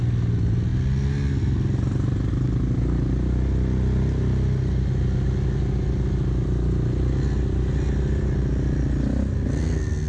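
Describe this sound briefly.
ATV engine running steadily as the quad rides along a dirt trail.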